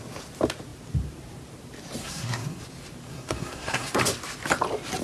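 Pages of a thick photo magazine being turned by hand: faint paper rustling with several short flaps and taps, and one dull thump about half a second in.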